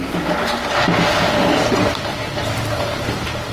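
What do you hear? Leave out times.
People chewing and munching mouthfuls of taco, with irregular small clicks and rustles, over a steady low hum in the room.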